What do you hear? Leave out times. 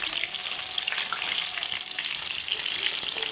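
Breaded chicken pieces deep-frying in hot oil: a steady sizzle with many small crackles.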